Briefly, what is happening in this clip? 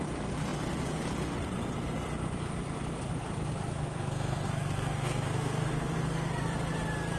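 Motorbike engine running steadily as the bike rides along, its low note easing off a couple of times.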